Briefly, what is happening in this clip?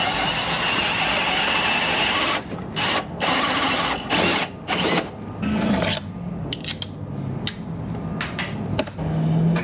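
Cordless drill drilling out the rivets that hold a car's window regulator in the door, running in long stretches broken by several short stops.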